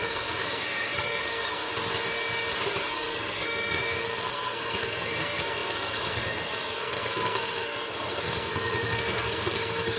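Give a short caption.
Electric hand mixer running steadily, its beaters whipping egg whites in a glass bowl while they stiffen into meringue.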